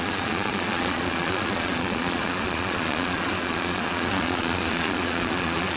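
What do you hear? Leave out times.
Electric-locomotive-hauled intermodal freight train of container wagons approaching and rolling past.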